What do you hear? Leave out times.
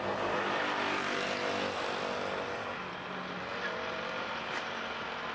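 Cars driving past on a street, one after another.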